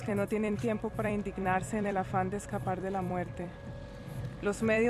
River Drava, Maribor, Slovenia - polenta festival activity
during the polenta festival, various groups and projects perform at the so called beach near river Drava. here: improvised reading of texts against heroism.
(SD702 Audio technica BP4025)